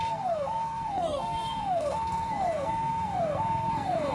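Police vehicle siren sounding a repeating cycle: a high tone held briefly, then sliding down and snapping back up, a little under once a second. It cuts off abruptly near the end.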